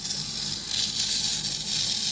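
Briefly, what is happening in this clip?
Masking tape being peeled off a taped-down sheet of painting paper, two long strips in turn.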